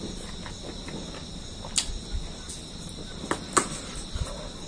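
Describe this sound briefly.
Steady high-pitched chirring of crickets, with a few sharp clicks and smacks from eating rice by hand.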